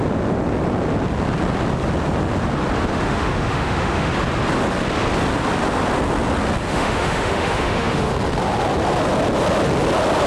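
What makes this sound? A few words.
wind noise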